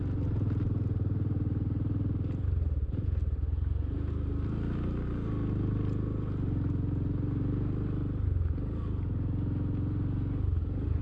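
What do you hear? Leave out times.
Motorcycle engine running as the bike rides over a rocky dirt track, its note dipping and picking up again with the throttle, with knocks and rattles from the rough ground underneath.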